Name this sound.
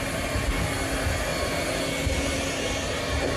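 blower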